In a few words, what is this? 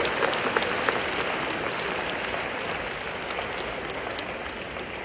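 applause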